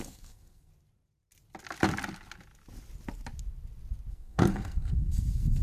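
Crackling, snapping and rustling as potato plants are handled and pulled up out of the soil. There is a low rumble under it. The sound cuts out briefly about a second in, and the crackling gets louder and denser near the end.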